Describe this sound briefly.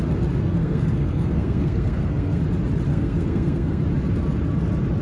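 Steady rumbling roar inside the cabin of a Boeing 737-800 airliner.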